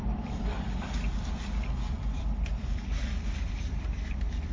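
Steady low hum inside a parked car's cabin, with faint clicks of chewing and the rustle of a paper napkin being handled.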